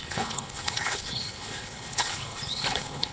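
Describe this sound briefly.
Metal spoon scraping and clinking against a steel pot while mixing a moist minced meat mixture.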